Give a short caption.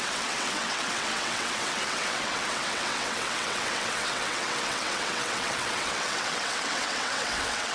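Stream running steadily, an even rush of water, with a few soft clicks now and then.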